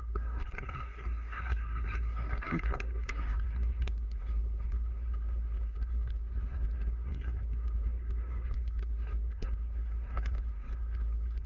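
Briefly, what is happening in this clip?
Mountain bike riding fast down a rough forest trail, heard through a mounted camera: a steady low wind rumble on the microphone with tyre noise and frequent clicks and knocks from the bike rattling over the ground.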